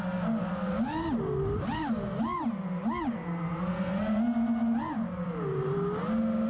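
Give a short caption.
FPV quadcopter's brushless motors whining as it flies, the pitch swooping up and down with the throttle.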